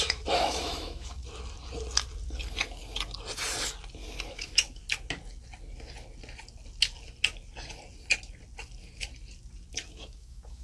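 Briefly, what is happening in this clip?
Close-miked chewing of grilled mackerel, wet and smacking, with many short clicks.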